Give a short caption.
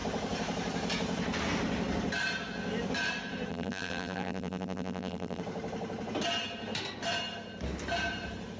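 Stainless-steel ribbon blender running: its electric motor and turning ribbon agitator give a steady hum.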